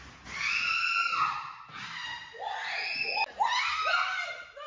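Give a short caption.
High-pitched human screaming.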